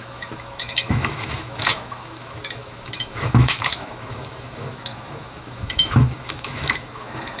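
Handling sounds of two stranded wire ends being twisted together with wire strippers in hand: scattered, irregular small metallic clicks and knocks.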